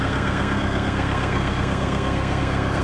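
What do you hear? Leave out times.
Kubota MU-5501 tractor's four-cylinder diesel engine running steadily, with the rear hydraulic lift being raised and lowered. The engine's note shifts slightly a few times.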